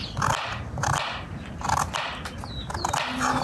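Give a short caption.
Kitchen knife chopping carrots on a wooden cutting board: short knocks at an uneven pace as the blade goes through the carrot and hits the board.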